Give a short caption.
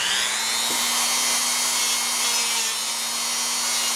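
Dremel rotary tool with a small wire brush spinning up and running with a steady whine, scrubbing the aluminium coil of a water heater clean before brazing.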